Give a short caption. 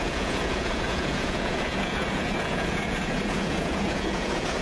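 Freight train of hopper cars rolling past steadily, a continuous sound of steel wheels on rail.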